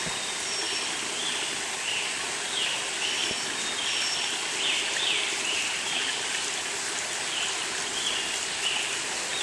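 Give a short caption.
A woodland brook running steadily, its babble a continuous hiss, with a few brief high bird calls and some faint soft knocks.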